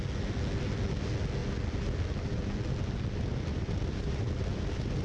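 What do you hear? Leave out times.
Motorcycle engine running hard at high revs.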